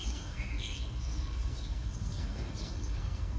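Outdoor ambience with small birds chirping over a steady low rumble.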